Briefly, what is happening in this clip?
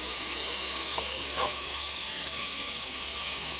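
Steady high-pitched insect chorus over a constant hiss.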